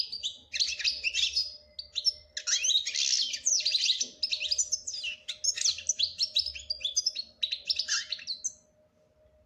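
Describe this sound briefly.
European goldfinch singing.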